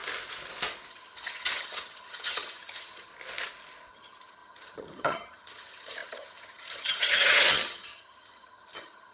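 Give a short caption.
Cardboard carton of frozen mixed vegetables being opened and handled, with scattered clicks and rustles and a sharp knock.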